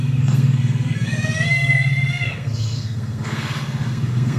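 Homemade contact-breaker (platina) high-voltage shocker running off a 12 V motorcycle battery: its vibrating points buzz steadily as they chop the current through the hand-wound coil. A long high-pitched wavering call rises over the buzz about half a second in and fades after about two seconds.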